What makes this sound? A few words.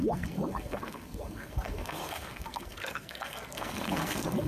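water splashing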